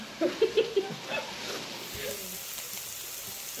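Food frying with a steady sizzle that sets in about two seconds in, after a few brief murmured words.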